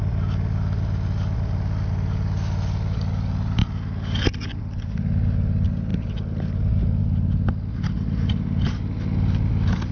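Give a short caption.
A small petrol engine idling steadily.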